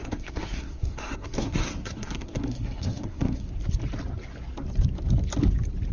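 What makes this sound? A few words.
wind and water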